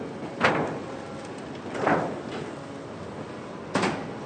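Cat 320C hydraulic excavator running while its bucket and thumb crush the corrugated steel of a collapsed grain bin, with three loud metallic crunches, each fading away.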